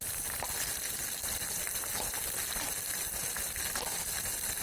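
Steady sizzling hiss with a few sharp clicks scattered through it, the loudest about four seconds in.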